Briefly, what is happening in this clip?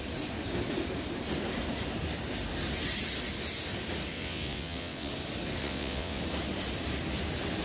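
Freight cars rolling past close by, autoracks among them: a steady rumble of steel wheels on rail with clickety-clack over the joints.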